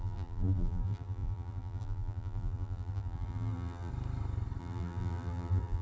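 Royal Enfield Himalayan's single-cylinder engine running under way, a steady train of exhaust pulses, getting a little louder from about three and a half seconds in.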